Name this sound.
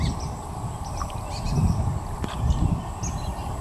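bird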